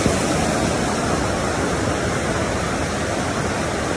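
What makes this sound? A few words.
floodwater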